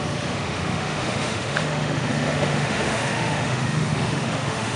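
Steady outdoor background noise with a low droning hum, like nearby road traffic, swelling slightly in the middle.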